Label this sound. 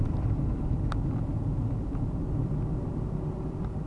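car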